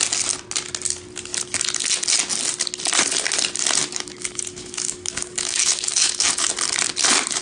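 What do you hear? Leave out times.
Foil trading-card pack wrappers crinkling and tearing as packs are ripped open and the wrappers crumpled. The sound comes in repeated bursts with brief lulls.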